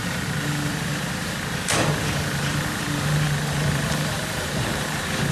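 Construction machinery engine running steadily with a low hum, with a single sharp click about one and a half seconds in.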